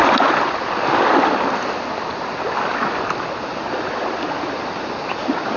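Steady rush of a flowing river, with one sharp click about half a second in.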